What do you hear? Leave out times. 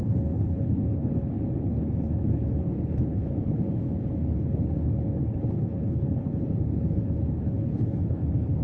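Cabin noise inside an Airbus A320-family jet airliner climbing after takeoff: the engines and rushing air make a loud, steady rumble with a steady hum running through it.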